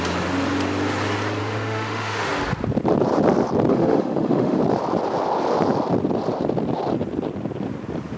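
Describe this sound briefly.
Street traffic and vehicle engine noise.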